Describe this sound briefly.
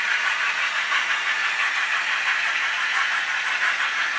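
Model trains running on a layout: a steady whir of small locomotive motors and gearing, with a fast, fine clicking from wheels on the track.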